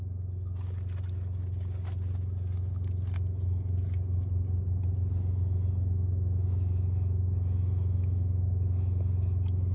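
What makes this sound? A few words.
truck engine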